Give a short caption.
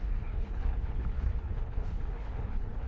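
Lancair Evolution's Pratt & Whitney PT6A turboprop running at ground idle while the aircraft taxis, a steady low rumble.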